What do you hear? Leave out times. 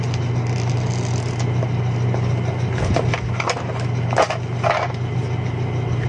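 Cardboard smartphone box and its paper packaging being handled and opened.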